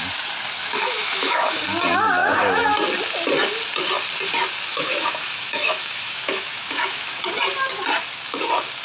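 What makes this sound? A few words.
frying pan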